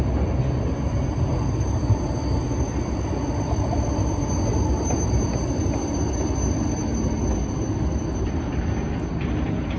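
BVG GT6 low-floor tram rolling past close by: a steady, loud rumble of wheels on rail with a thin, steady high whine on top.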